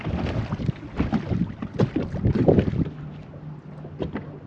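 Small waves lapping and slapping against a fibreglass bass boat hull, with wind buffeting the microphone. About three seconds in the slapping eases, and a steady low hum, the bow trolling motor running, comes on.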